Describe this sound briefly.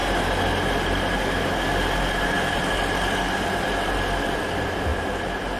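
Class 180 Adelante diesel multiple unit pulling away and passing close by, its underfloor diesel engines working under power.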